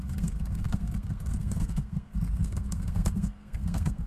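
Rapid typing on a computer keyboard: a fast, continuous run of keystrokes broken by two short pauses.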